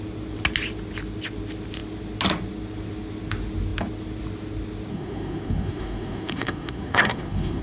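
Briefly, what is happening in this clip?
Scattered sharp clicks, taps and short rustles of hands handling small plastic cosmetic tubes and pulling off their caps, over a faint steady hum.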